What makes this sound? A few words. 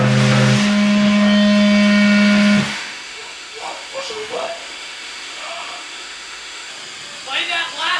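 guitar amplifier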